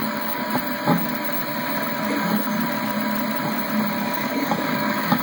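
Cerberus delta 3D printer running a print: its motors make a steady whir with a steady tone through it, and a few faint ticks.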